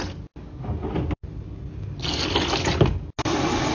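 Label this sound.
running water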